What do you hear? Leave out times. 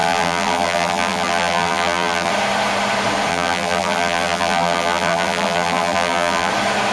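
Optimum D180x300 bench lathe running steadily while milling an aluminium block held on the cross slide: an even motor and spindle hum with a steady low tone.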